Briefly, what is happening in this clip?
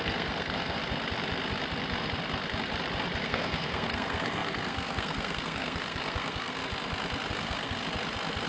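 An electric drill on the flywheel nut spins a Briggs & Stratton 3.5 HP lawn mower engine for a cold start. The drill motor whines over a fast, even chugging from the engine turning over.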